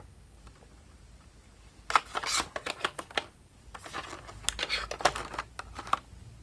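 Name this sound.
plastic spatula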